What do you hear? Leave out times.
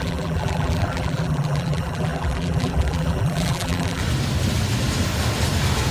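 Freight train of coal hopper cars rolling past.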